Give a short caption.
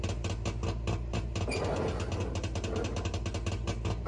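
Trabant two-cylinder two-stroke engine idling steadily with no exhaust pipe fitted, so its rapid, even pulses come straight out of the open exhaust. It is warming up just after a cold start, having sat unstarted for four or five months.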